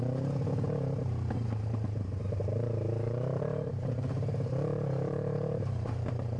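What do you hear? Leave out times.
Sport motorcycle engine running at low speed on a rough dirt trail.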